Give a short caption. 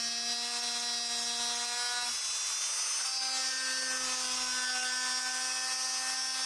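Vitals Master EU2035JMcs rotary engraver running with a steady whine as its engraving bit cuts letters into a wood-laminate board. The pitch shifts a little now and then as the bit bears into the surface.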